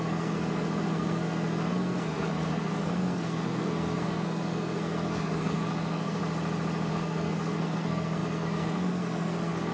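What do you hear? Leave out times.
Foden crane truck's diesel engine running steadily near idle while it drives the crane moving a suspended load. Its note steps slightly up and down a few times.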